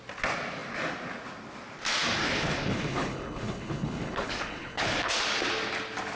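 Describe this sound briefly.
Skateboard on a smooth concrete floor: a few sharp cracks of the board striking the ground.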